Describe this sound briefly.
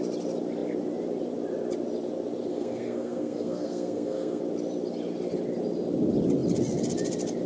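Small songbirds chirping now and then around the nest.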